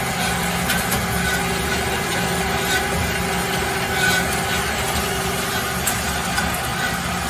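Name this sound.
bandsaw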